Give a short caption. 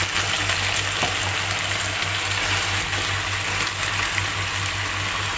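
Chicken and button mushrooms sizzling and simmering in teriyaki sauce in a nonstick frying pan, with a steady hiss. A wooden spatula stirs through them.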